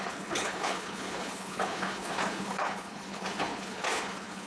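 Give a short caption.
Wooden spatula stirring chopped tomato and vegetables frying in a skillet: a run of irregular scrapes and knocks against the pan over a steady sizzle, with a steady low hum underneath.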